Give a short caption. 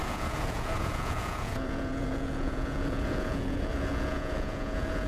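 Yamaha R15 V4's single-cylinder engine running at a steady cruise, with wind rushing over the microphone.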